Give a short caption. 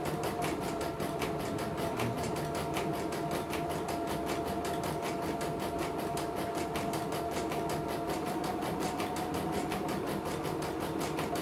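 CNY portable computerized embroidery machine stitching a design: a rapid, even needle rattle over a steady motor whine whose pitch steps a couple of times as the hoop moves. It runs smoothly without stopping or thread breaks, the sign of a machine working properly after repair.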